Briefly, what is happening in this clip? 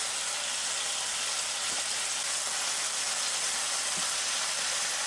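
Two rashers of bacon sizzling in oil in a frying pan: a steady hiss with a few faint crackles.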